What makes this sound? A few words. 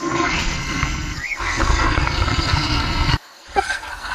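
cheetah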